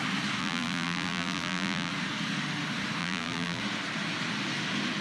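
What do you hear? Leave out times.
N-scale model trains running on the layout: a steady whir of the small electric locomotive motors and the wheels rolling on the rails, with a faint low hum under it.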